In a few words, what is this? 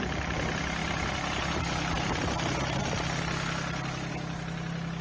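diesel engine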